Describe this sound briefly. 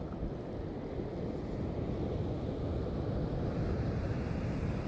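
Ocean surf breaking and washing over rock ledges, with wind buffeting the microphone.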